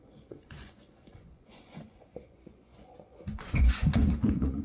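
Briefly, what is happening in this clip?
A puppy and an adult dog play-wrestling on a hard floor: scattered soft knocks and scuffles.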